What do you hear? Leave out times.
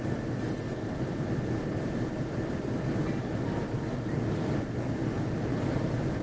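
Steady cabin rumble of an Airbus A330-300 airliner on approach, engine and airflow noise heard from a window seat beside the wing engine.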